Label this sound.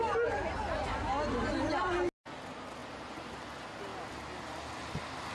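street traffic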